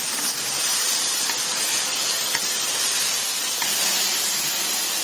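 Stir-fried sliced meat sizzling steadily in a large wok, with a few faint clicks.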